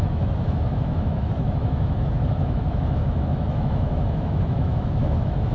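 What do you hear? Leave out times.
Steady running noise of an SNG electric train heard from the driver's cab: a rumble of wheels on rails, unchanging in level.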